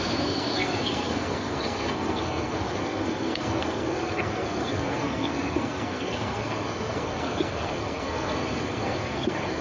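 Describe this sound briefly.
Outdoor ambience of steady insect chirring.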